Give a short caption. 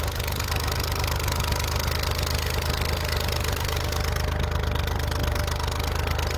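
IMT 539 tractor's three-cylinder diesel engine running steadily while pulling a plough through soil.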